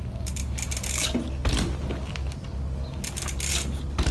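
Full-suspension mountain bike rolling slowly over dirt and dry leaves, the tyres crackling, with a thump about one and a half seconds in and a stronger one near the end as a wheel comes down during a manual.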